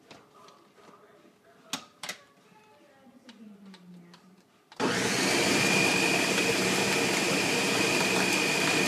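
A few sharp clicks as the Ninja blender's lid is fitted onto the pitcher. About five seconds in, the blender motor starts suddenly and runs steadily at high speed with a high whine, blending ice and fruit.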